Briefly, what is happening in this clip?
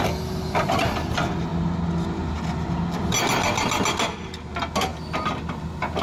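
Tata Hitachi excavator's diesel engine running steadily while its hydraulic rock breaker hammers stone in rapid blows.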